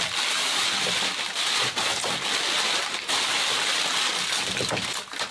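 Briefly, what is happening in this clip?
Vacuum-bagging film and resin-stiffened peel ply being ripped off a cured carbon fiber infusion: continuous crinkling and tearing with many sharp crackles.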